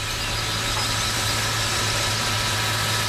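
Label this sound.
model train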